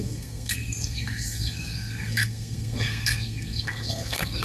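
Small birds chirping, with short rising and falling calls, over a steady low hum. Sharp clicks and taps from a hook being worked out of a caught mrigal carp's mouth, the loudest about four and a half seconds in.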